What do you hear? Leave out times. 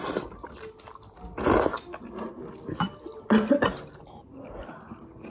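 Close-up eating sounds: a person slurping and chewing strips of dried tofu noodles and vegetables in a spicy broth.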